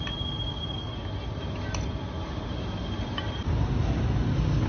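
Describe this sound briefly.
Machine-shop machinery running.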